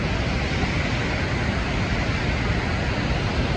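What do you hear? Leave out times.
Steady, unbroken roar of Niagara's Horseshoe Falls: a dense rush of falling water and churning river at its base.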